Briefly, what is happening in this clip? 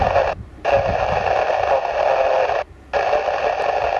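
Air-band radio receiver hiss.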